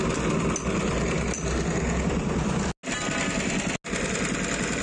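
Small engine of a sugarcane juice crusher running steadily with a fast, rapid chugging. The sound breaks off for an instant twice, about three and four seconds in.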